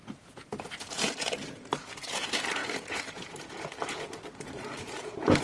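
Thin plastic wrapping crinkling as it is lifted and pulled back from around a boxed speaker, starting about half a second in. A single thump near the end.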